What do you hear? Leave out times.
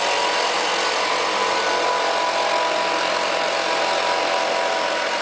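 Stihl BR550 backpack leaf blower's petrol engine revving up to full throttle and running high and steady.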